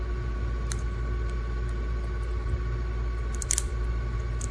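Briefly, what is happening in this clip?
A few short, sharp crackles and clicks of plastic heat-shrink wrap being picked and peeled off a 3.6-volt lithium backup battery pack.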